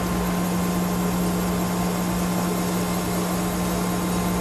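OD (cylindrical) grinder running with a steady hum, its wheel plunge-grinding a metal part held between centers.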